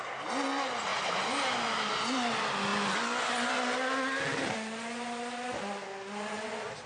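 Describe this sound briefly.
Rally car at full speed on a gravel stage.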